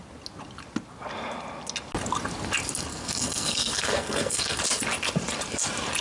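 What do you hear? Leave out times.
Biting and chewing through the crisp breaded crust of a deep-fried pork cutlet, in two spells of crunching with a quieter gap between.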